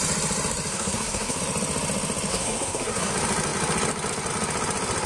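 Small single-cylinder petrol engine running steadily with a fast even pulse, powering a wooden drum-type rice thresher while rice stalks are fed into it.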